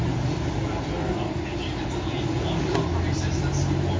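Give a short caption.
Indistinct background voices over a steady low rumble, with a few faint clicks.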